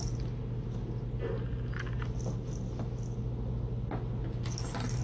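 Cat purring steadily, a low continuous rumble, with a few faint clicks and rustles of kittens moving on the bedding, sharper near the end.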